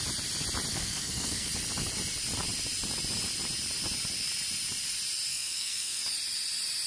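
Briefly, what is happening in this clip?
Compressed gas hissing at the hose fitting of a large pneumatic cylinder.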